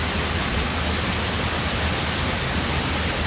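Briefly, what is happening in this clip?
Steady, even rush of a rocky waterfall cascade heard from high above, with no rise or fall.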